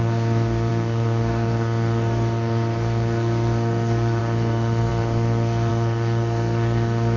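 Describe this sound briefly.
Steady electrical hum with a row of evenly spaced overtones, unchanging throughout.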